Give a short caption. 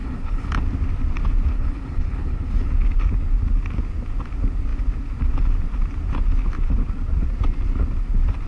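Sea surf breaking and washing over the rocks.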